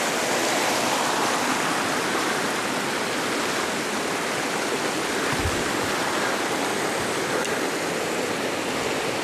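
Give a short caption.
A snowmelt-fed mountain stream running with a steady rush of water, with a faint tick or two.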